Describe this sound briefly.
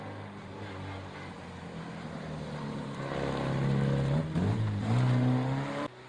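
Classic rally cars driving past one at a time, each engine revving up and easing off as it accelerates through a bend, with sudden changes where one clip cuts to the next. One of them is an orange Porsche 914.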